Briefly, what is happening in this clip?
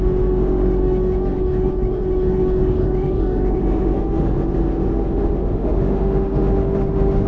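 CFMoto 400NK motorcycle's parallel-twin engine running at steady cruising revs at highway speed, with heavy wind rumble on the microphone.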